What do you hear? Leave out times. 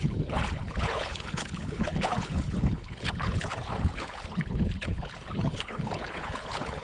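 Gusty wind buffeting the microphone over choppy sea, with waves slapping and splashing against the hull of a small outrigger boat.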